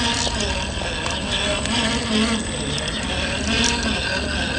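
Electric motor and gear drive of an RC rock crawler whining in several short spurts, its pitch rising and falling with the throttle.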